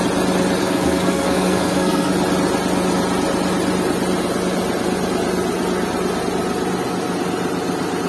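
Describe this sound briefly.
Suzuki K6A 660cc three-cylinder engine idling steadily, just started after the car stood for three days. It runs smoothly with no vibration, which the owner counts as a successful vibration test.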